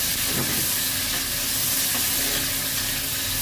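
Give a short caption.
Chopped ginger, chilli and salted fish sizzling in hot oil in a steel wok, with a metal wok spatula scraping and clicking against the pan as it stirs.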